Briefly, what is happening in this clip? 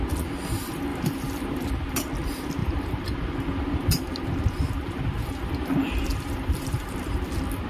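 A hand kneading and mashing cooked rice with curry on a steel plate: a soft, wet squishing, with a couple of sharp clicks.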